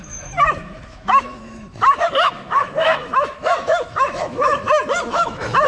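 Several dogs barking rapidly and continuously, the barks overlapping, with a short lull about one and a half seconds in.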